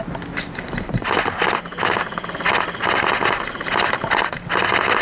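Airsoft rifle fired in several short bursts of rapid clicking shots, starting about a second in.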